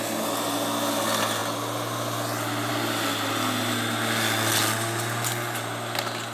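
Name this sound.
lawn mower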